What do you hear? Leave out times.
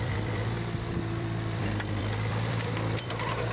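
Bulldozer's diesel engine running loud and close while it pushes soil, its note dipping under load and recovering several times.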